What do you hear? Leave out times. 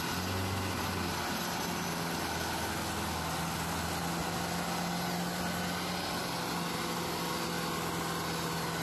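Sonalika DI 750 tractor's diesel engine running hard under heavy load, hauling a trailer full of sand, its pitch shifting a few times.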